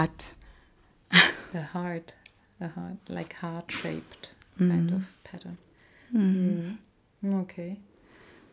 Office Zubo Trust, Binga, Zimbabwe - Donor sharing secrets of ilala basket weaving
Donor and I are diving into some of the secrets of ilala weaving. i’m fascinated to understand more about the actual making of ilala baskets and the intricate knowledge on how best to treat the natural resource of ilala (palm leave) to ready it for producing “good quality crafts”. The occasion for this interview recording with Donor Ncube was her organising, participating in and documenting the ilala weavers workshop in Chinonge. Donor is ilala crafts and financial assistance officer at Zubo Trust.
27 September 2018, ~15:00